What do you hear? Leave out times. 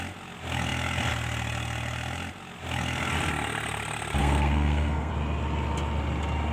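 Heavy tractor engine sound running under load, a low rumble that swells and drops with several short breaks.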